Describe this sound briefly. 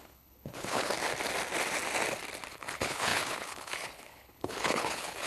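Plastic bubble wrap crinkling and rustling as it is pulled out of a cardboard shipping box and set down on a table.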